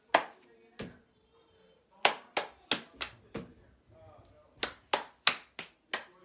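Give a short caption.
Body percussion by one person: a string of sharp hand claps and pats on the lap, played in the uneven rhythm of a short rhyming poem whose words are mouthed rather than spoken.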